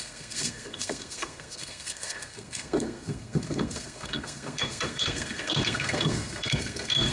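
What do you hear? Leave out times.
Hand ratchet wrench with an extension clicking in short, uneven runs as a rear wheel-bearing mounting bolt is run in, with the odd clink of metal tools.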